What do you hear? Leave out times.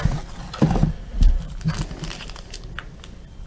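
Foil wrapper of a trading-card pack crinkling as it is handled and pulled out of its cardboard box, with scattered faint rustles and light taps.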